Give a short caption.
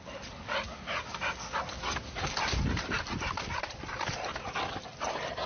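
Boxer dogs panting hard during rough play, mouthing at a hand, with a few loud thumps.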